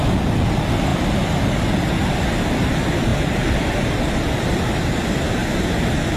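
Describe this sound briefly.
Muddy floodwater rushing steadily and spilling down a stepped concrete weir in a wadi in spate.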